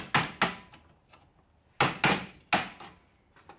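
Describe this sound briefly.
Hammer blows on a CRT TV circuit board, knocking a chip off.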